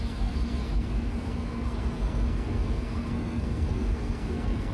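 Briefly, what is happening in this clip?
Shinkansen train running at the station.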